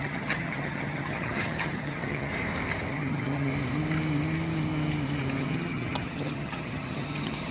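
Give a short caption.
Steady rumble and rush of a boat underway on open harbour water, with some wind on the microphone.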